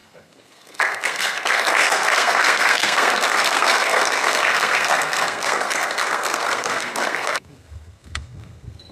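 A small group of people applauding. The clapping starts about half a second in, holds steady, and stops abruptly about seven seconds in. A single sharp click follows near the end.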